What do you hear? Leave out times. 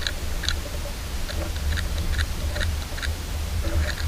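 Underwater sound.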